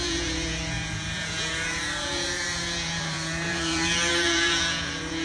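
Yatsenko Shark control-line stunt model plane's motor and propeller buzzing steadily, its pitch swinging up and down as the plane circles the pilot on its lines.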